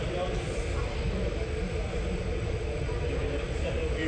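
A steady low rumble of room noise, with faint, indistinct voices over it.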